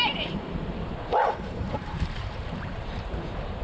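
A dog barks once, about one and a half seconds in, over steady wind noise on the microphone.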